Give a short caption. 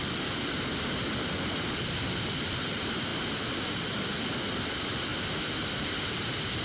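Wind rush and engine noise of a flexwing microlight in flight on approach, loud on the camera microphone.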